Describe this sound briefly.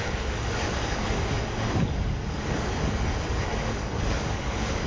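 Freight train boxcars rolling past, their steel wheels on the rails making a steady rumble and clatter.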